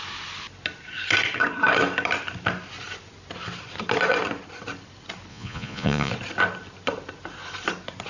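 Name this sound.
pouring drink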